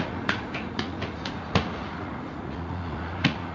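Sharp slaps and knocks of bread dough being handled and slapped at a clay tandoor: a quick run of them, the loudest about one and a half seconds in, then one more loud one later, over a steady low hum.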